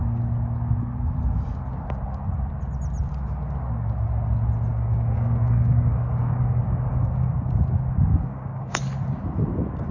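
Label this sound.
golf club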